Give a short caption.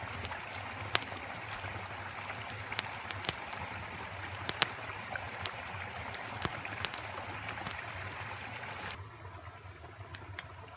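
A small forest creek running steadily.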